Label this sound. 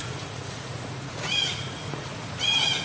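monkey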